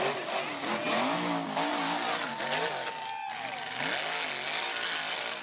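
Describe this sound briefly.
Rock bouncer buggy's engine revving hard and repeatedly, its pitch surging up and down as it claws up a steep dirt hill.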